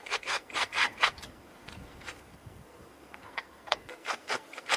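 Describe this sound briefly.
Runs of quick metallic clicks and scraping as a steel mounting bracket is fastened to a palm trunk.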